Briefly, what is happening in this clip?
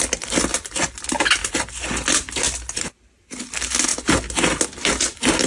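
Hands squishing and poking slime, making a run of sticky clicks and pops.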